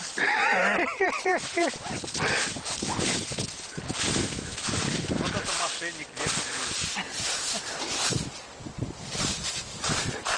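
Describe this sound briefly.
A bare hand scraping and scooping through crusty, granular snow, a long run of short crunching scrapes while digging for a buried cookie.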